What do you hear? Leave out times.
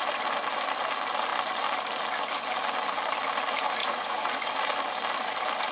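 Steady running, bubbling water of an aquarium's circulation, with a fine crackle through it.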